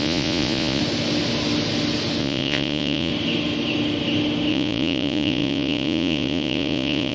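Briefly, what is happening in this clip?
Electric rail transfer cart, a KPX-45T flat car loaded with a die, running slowly along its rails.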